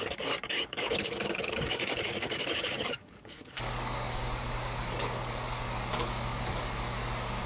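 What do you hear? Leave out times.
The side of a steel file dragged across a wooden hatchet handle, scraping off its thick old finish in repeated rasping strokes.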